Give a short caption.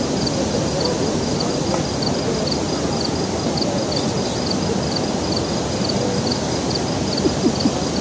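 Outdoor night ambience: a steady low rumble.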